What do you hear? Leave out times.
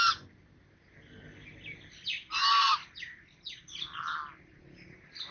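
White domestic geese honking.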